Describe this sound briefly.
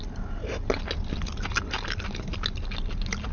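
Close-miked chewing and mouth sounds of momo dumplings being eaten, with many short clicks and smacks.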